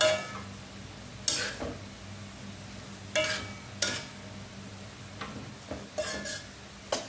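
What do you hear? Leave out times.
A spatula stir-frying long beans and egg in a granite-coated wok, scraping and knocking against the pan in quick irregular strokes over a faint sizzle. A steady low hum runs underneath.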